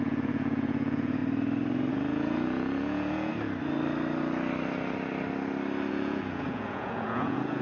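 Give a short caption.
Triumph Scrambler parallel-twin engine running through an aftermarket stainless high-level exhaust while riding.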